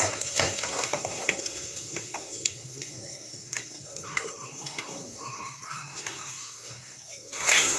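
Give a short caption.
Oil sizzling in a nonstick pot while fried chicken koftas are lifted out with a slotted metal spoon, which scrapes and clinks against the pot and the glass bowl again and again.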